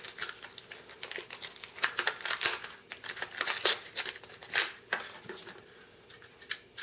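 A small cardboard product box being opened by hand: a quick run of scratchy rustles and clicks as the card flaps and insert are pulled apart, thinning to a few handling clicks over the last two seconds.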